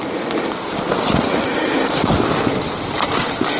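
Footsteps on dry forest litter of leaves and pine needles, about one step a second, each with small sharp crackles.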